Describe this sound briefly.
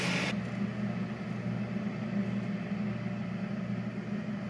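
Steady droning hum of aircraft engines running on an airport apron.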